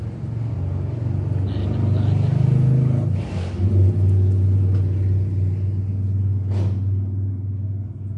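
A motor vehicle engine running with a low, steady rumble that grows louder about three and a half seconds in and then holds steady.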